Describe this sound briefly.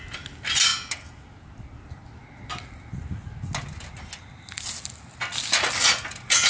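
Steel crossbars clanking and rattling against the tops of square steel columns as they are set and adjusted by hand, a series of sharp metal knocks, one with a brief ring after it.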